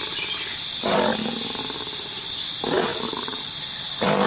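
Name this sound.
wildebeest, lion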